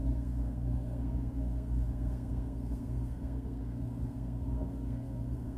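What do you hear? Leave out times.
Small electric motor of a rotating display turntable running, a steady low hum as it slowly turns the model car.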